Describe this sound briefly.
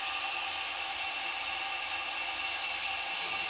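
Variable-speed belt grinder running slowly with a steady motor whine, as the edge of a 1095 carbon steel knife blade is ground on the belt in passes.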